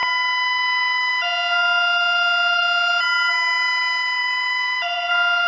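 Belgian emergency alert tone: two steady pitches take turns, each held just under two seconds, in a hi-lo pattern like a European ambulance siren. It cuts off abruptly near the end.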